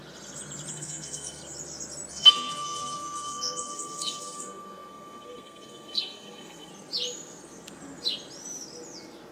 Via O. Caosi, Serra De Conti AN, Italia - Bluebell sounds
You can hear sounds of a medium wall bluebell.
(binaural : DPA into ZOOM H6)